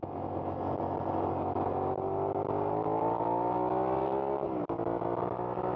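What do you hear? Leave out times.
Suzuki SV650's V-twin engine, fitted with a shorty Hindle exhaust, running under way.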